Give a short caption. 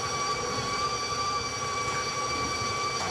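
Electric stand mixer running under load, its beater creaming a large batch of butter and sugar, with a loud, steady motor whine.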